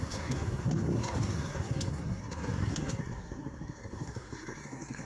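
Small motorcycle engine running as the bike rides along a dirt road, with a sharp knock about a second in. After about three seconds it gets quieter as the bike slows toward the gate, and the wind hiss on the microphone eases.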